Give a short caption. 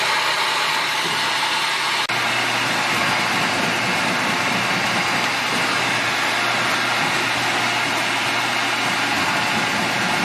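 Automatic pouch filling and sealing machine running: a loud, steady mechanical noise with a constant low hum.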